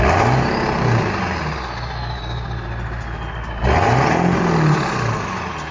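Ford 7.3 L PowerStroke turbo-diesel V8 idling through a 5-inch straight-pipe exhaust with no muffler or catalytic converters, blipped twice about four seconds apart. Each rev rises quickly and drops back to idle, and a faint high whistle falls away after each one.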